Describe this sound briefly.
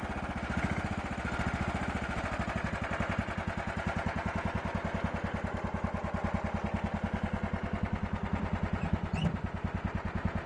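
John Deere 180 lawn tractor engine running steadily, with an even, unchanging beat of firing pulses.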